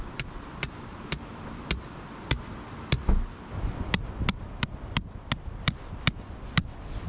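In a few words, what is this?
hammer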